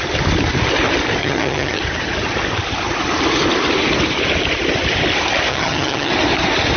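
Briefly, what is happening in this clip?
Wind blowing across the microphone over small waves washing against the rocks of a seawall.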